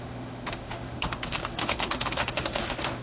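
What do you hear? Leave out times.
Typing on a computer keyboard.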